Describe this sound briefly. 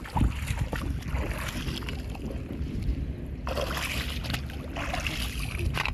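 Legs wading through shallow river water, sloshing and splashing in several irregular bursts, over a steady rumble of wind on the microphone.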